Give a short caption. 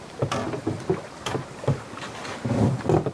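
Gear being loaded and shifted in a canoe.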